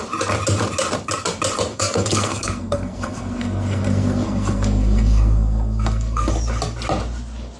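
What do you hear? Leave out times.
Wire whisk beating thick custard cream in a stainless steel pot, the wires clicking rapidly against the pot's sides as white chocolate is whisked in to melt.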